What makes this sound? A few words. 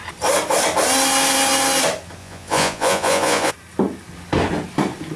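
cordless drill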